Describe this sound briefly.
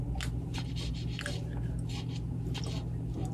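A person chewing a mouthful of sushi up close to the microphone: soft wet smacks and clicks scattered throughout.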